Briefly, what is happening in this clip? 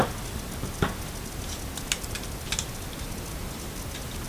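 Scattered light clicks and knocks of a hard-drive tray being handled.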